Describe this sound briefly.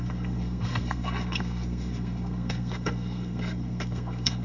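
Steady low hum of a car's idling engine inside the cabin, with soft clicks and smacks of chewing and a fork against a cardboard food tray.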